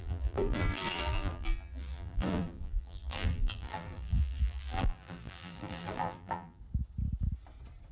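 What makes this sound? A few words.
dishes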